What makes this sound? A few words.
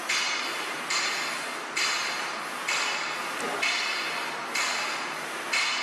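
cutting machine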